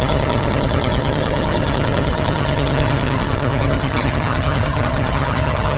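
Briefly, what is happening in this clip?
John Deere 730 Diesel's two-cylinder diesel engine running steadily with an even firing beat while under load, pulling a culti-mulcher through worked ground.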